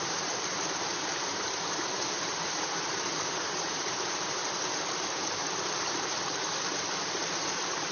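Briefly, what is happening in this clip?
Freshwater stream running over boulders into a rocky pool.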